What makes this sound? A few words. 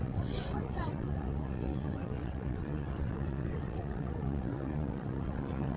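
rumble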